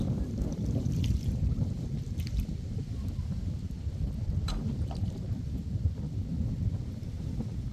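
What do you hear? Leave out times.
Wind buffeting the microphone as a steady low rumble.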